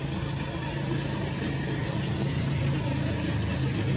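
Steady low mechanical hum of a running motor over an even haze of background noise.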